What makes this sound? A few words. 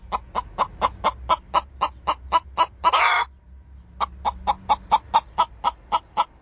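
chicken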